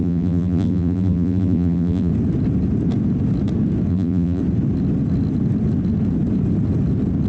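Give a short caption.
Steady, deep rumble of engine and rolling noise inside the cabin of an Airbus A330-300 with Rolls-Royce Trent 700 engines, running on the ground toward takeoff.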